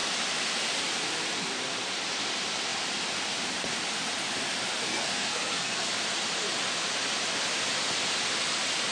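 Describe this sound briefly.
Steady rush of a gorge creek pouring over rock ledges and a waterfall.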